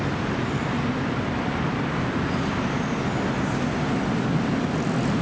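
Steady city traffic noise, an even low rumble with no single vehicle standing out.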